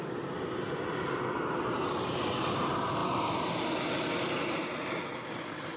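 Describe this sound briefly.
Twin electric ducted fans of an E-flite A-10 Thunderbolt II RC jet in flight: a high whine that bends up and down in pitch as the model flies around, over a broad rushing noise.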